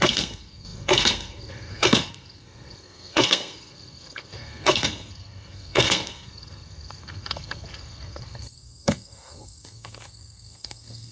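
Six shots from an Air Venturi Avenger PCP air rifle firing 21-grain H&N slugs, a second or so apart. Each is a sharp crack followed a fraction of a second later by a softer knock. Crickets chirp steadily behind them, and near the end there are a few light clicks.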